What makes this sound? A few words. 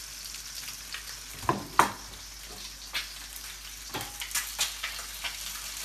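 frying pan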